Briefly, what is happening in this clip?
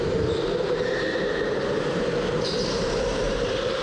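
Electric go-kart motor running under way with a steady whine that drifts up and down in pitch as the kart speeds up and slows through the corners, over a rush of tyre and road noise.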